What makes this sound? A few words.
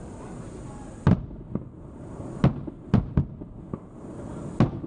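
fireworks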